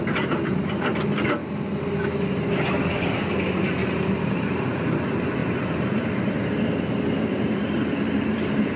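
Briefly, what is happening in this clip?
Tata Hitachi Zaxis 220 hydraulic excavator working, its diesel engine running steadily, with a few sharp knocks of bucket and rock.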